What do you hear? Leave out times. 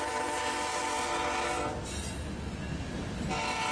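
Diesel freight locomotives' air horn sounding four long blasts.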